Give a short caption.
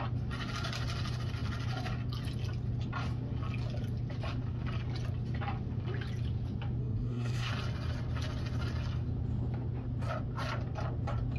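Plastic gold pan of gravel being swirled and dipped in a tub of muddy water: water sloshing and splashing, with pebbles clicking and rattling against the pan, over a steady low hum.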